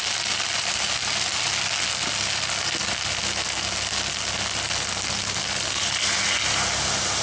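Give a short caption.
Soya chunks, onions and sauce sizzling in an aluminium kadai, the hiss slowly getting quieter.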